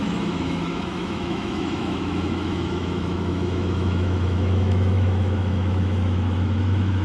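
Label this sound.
dump truck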